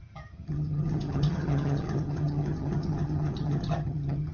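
Electric domestic sewing machine running at a steady moderate speed, its needle stitching through a sheet of paper; it starts under a second in and runs on to the end.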